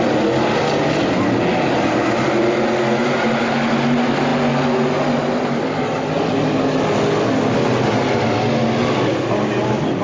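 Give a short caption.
A pack of dirt-track Sport Mod race cars running together. Their V8 engines make a continuous loud drone, the pitch dipping and rising as the cars lap the oval.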